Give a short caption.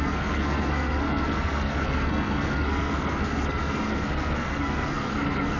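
Keisei 3050-series electric train running at steady speed, heard from inside the driver's cab.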